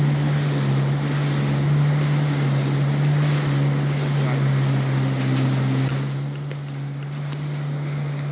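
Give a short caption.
Jet ski engine running steadily at speed, a constant drone with a slight wavering in pitch.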